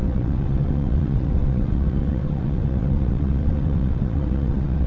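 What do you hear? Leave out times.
Jet airliner cabin noise: a steady, even rumble of engines and airflow with a constant hum running through it.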